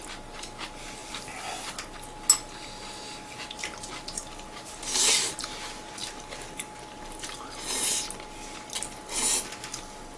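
Noodles (spaghetti carbonara) slurped from a bowl with chopsticks: three short slurps in the second half, with soft chewing in between. A single sharp click comes about two seconds in.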